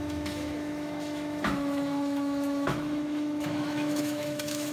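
Semi-automatic interlocking brick press running with a steady motor hum, with two sharp metal clanks from the machine about a second apart; the hum dips slightly in pitch between the two clanks.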